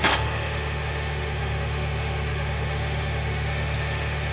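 John Deere 4044M compact tractor's diesel engine running steadily, with one sharp knock about a third of a second in.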